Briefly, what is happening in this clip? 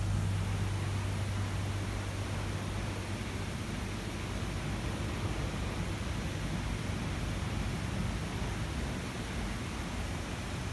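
Christ Genius Vitesse rollover car wash's high-pressure jets spraying water against a car.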